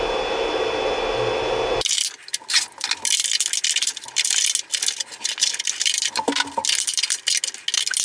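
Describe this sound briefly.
Creality CR-10 S5 3D printer's stepper motors whining in steady tones that jump in pitch as the print head moves.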